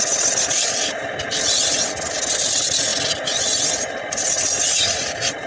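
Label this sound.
knife sharpening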